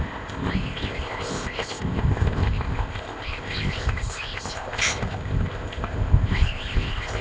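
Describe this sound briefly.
Strong wind buffeting the microphone over choppy water, a steady rumble that rises and falls in gusts, with a few scattered faint clicks.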